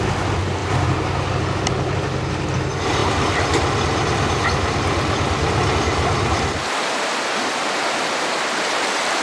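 A tractor engine runs steadily under the rushing of water; about seven seconds in, the engine sound cuts off and only the even rush of fast-flowing floodwater remains.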